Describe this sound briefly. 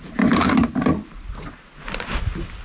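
Knocks and scrapes of gear being handled in an aluminium boat.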